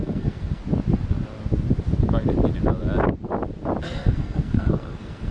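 Wind rumbling on the microphone, with a person's voice speaking intermittently over it.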